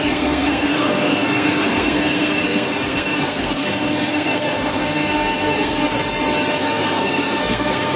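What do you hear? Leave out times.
Chang Feng five-axis CNC router milling a curved wooden block: the spindle runs steadily with cutting noise as the tilting head moves around the piece.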